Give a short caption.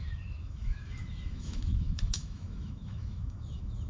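Lightweight tent being handled: nylon fabric rustling, with many sharp clicks as the inner tent's plastic clips are snapped onto the poles. Birds chirp faintly now and then.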